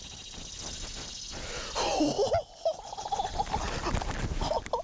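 A man's excited wordless yelps and shrieks, wavering in pitch, over loud rustling and bumping as he scrambles through grass after a landed fish.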